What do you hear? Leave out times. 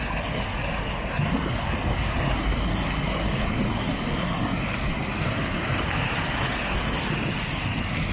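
Water spilling over the rim of a round, tiered stone fountain and splashing into its basin: a steady rush of water, with traffic noise in the background.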